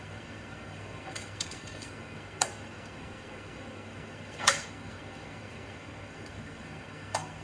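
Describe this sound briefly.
A few sharp metallic clicks and knocks.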